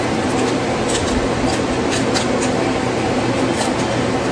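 Kitchen scissors snipping through a lobster tail's shell: a string of short, irregular clicks and snips over a steady background hiss.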